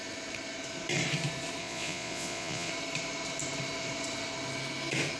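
Soft dough being pressed and kneaded by hand in a stainless-steel bowl, with three sharp knocks against the metal bowl: one at the start, one about half a second in, and one near the end.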